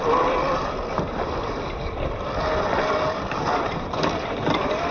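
Traxxas TRX-4 RC crawler driving over sandy dirt: the Hobbywing Quicrun Fusion brushless motor and geartrain whine, the pitch shifting with the throttle, over a steady rough rush of tyres in the dirt. A few sharp ticks sound about four seconds in.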